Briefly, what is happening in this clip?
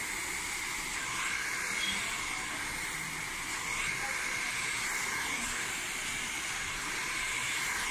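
Hand-held hair dryer running steadily: a constant rush of air with a high motor whine.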